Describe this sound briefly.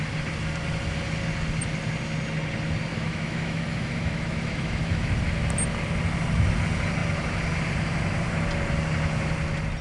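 Military Humvee's diesel engine running steadily at low revs as the truck crawls over dirt moguls.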